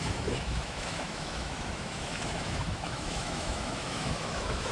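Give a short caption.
Small waves washing and breaking over the rocks at the water's edge, with wind buffeting the microphone as a low rumble.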